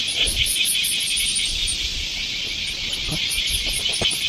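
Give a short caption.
Outdoor insect chorus: a steady, rapidly pulsing trill.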